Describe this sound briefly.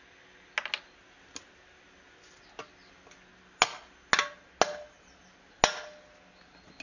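Irregular sharp metal knocks and taps on an old Soviet steel shovel blade as a broken, dried-out wooden handle stub is worked out of its socket with hand tools.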